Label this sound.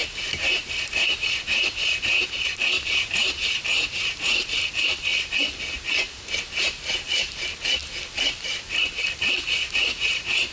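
hand saw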